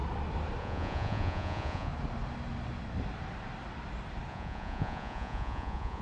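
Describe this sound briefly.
Road traffic on a multi-lane city street.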